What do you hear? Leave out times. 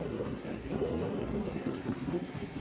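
Wind rumbling on the microphone over the sound of surf breaking on the shore: a loud, continuous, unsteady roar.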